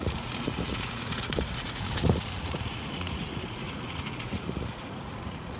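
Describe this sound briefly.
Small app-controlled Sphero Ollie robot driving across asphalt, its motors and wheels running.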